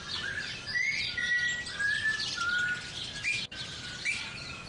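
Several small birds chirping, with many short overlapping calls and quick pitch glides. There is a brief break about halfway through.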